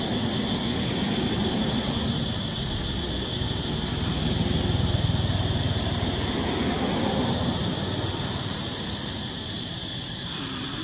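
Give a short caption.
Insects droning steadily in a high-pitched, unbroken chorus.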